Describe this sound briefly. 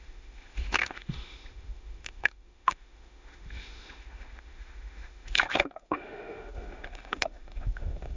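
Seawater sloshing, gurgling and splashing around a camera at the surface as it dips under and breaks back out.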